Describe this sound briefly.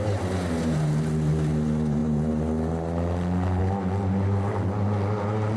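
Rally car engines revving hard as the cars drive a special stage, pitch climbing under acceleration and dropping at each gear change or lift, again and again throughout.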